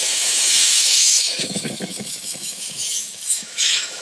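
Handheld steam cleaner wand with a brush tip hissing as it jets steam into a car's windshield cowl. The hiss is loudest for about the first second and a half, then eases to a quieter, uneven hiss.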